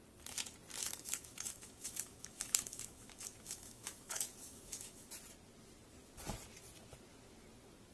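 A small clear plastic bag crinkling and crackling as it is handled, in quick irregular bursts for about five seconds, followed a second later by a single soft thump.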